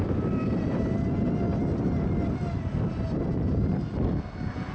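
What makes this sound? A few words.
RC boat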